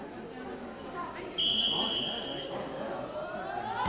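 A referee's whistle blown once, a single steady high note lasting about a second, over spectators' voices. Right at the end comes a thud as the ball is kicked.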